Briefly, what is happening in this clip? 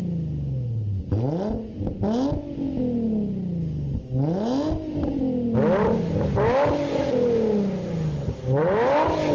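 Nissan 350Z's 3.5-litre V6 revved repeatedly in park through its dual exhaust.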